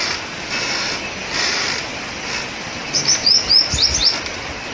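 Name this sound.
bird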